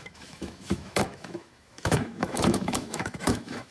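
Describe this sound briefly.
A dog moving about and searching on a hard floor indoors.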